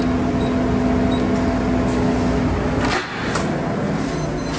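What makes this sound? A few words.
door latch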